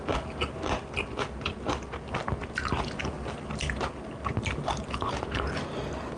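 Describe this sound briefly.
A person chewing and crunching food in a dense, irregular run of sharp crunches and clicks.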